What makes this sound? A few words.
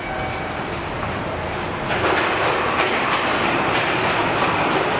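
subway train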